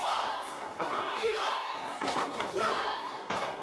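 Several heavy thuds of impacts in a wrestling ring, about two to three and a half seconds in, among shouting voices in a large hall.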